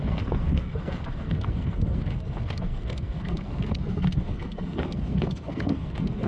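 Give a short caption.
Small choppy waves slapping and splashing against the hull of a drifting jet ski, with many short irregular splashes over a steady wash of water, and wind buffeting the microphone.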